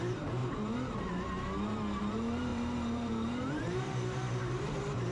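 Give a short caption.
A 900 bhp BMW M3 drift car's engine heard from inside the cabin during a drift run. The revs rise and fall constantly as the throttle is worked through the slides, with tyre squeal underneath.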